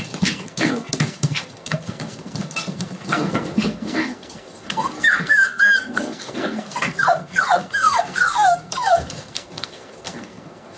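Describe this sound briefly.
Young puppies playing.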